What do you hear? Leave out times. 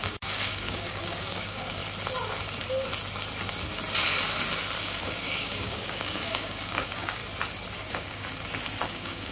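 Tilapia and chicken wings sizzling and crackling on a wire rack over a charcoal grill, with a steady hiss full of small pops, changing abruptly a few times as the clips cut.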